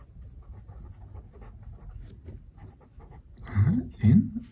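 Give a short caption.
Felt-tip pen writing on paper: faint, quick scratching strokes.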